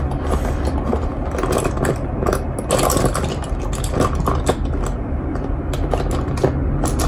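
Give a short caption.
Makeup products and containers clicking, knocking and rattling in irregular taps as someone rummages for an eyeshadow base.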